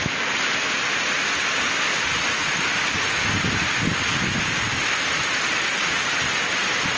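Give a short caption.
Heavy tropical rain pouring down, a steady hiss.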